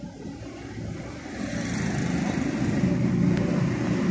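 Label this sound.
vehicle engine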